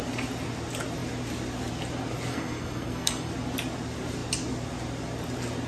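A person eating: scattered small clicks of chewing and mouth sounds, with a light tap of cutlery, over a steady low room hum.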